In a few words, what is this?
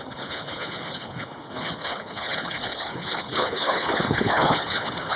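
footsteps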